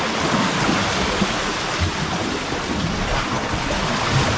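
Steady rushing noise of wind and sea water, with irregular low rumbles underneath.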